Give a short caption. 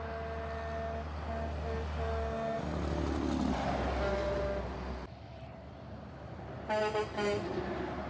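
Dump trucks passing on a highway, diesel engines rumbling, with truck horns sounding for the camera.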